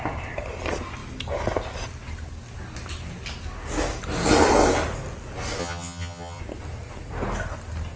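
Noodles being slurped from a stainless steel bowl: short slurps, with one long loud slurp about four and a half seconds in.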